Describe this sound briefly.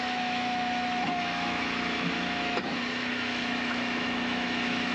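Gas-engine hydraulic log splitter running steadily while firewood is forced through a four-way wedge, the engine hum broken by repeated sharp cracking and splintering of wood as pieces split apart.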